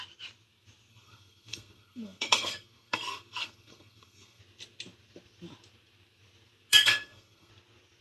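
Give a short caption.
Chopped tomatoes being scooped off a wooden cutting board into a black enamel pot: scattered knocks and scrapes.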